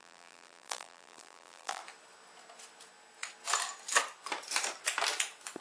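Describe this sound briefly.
Homemade chain-reaction machine running: bursts of rapid clicking and clattering as dominoes topple and a ball and small objects knock into one another, with pauses between the runs.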